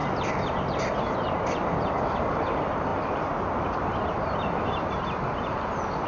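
Steady outdoor background hiss with birds chirping faintly, short high chirps scattered through, and one higher falling whistle near the end.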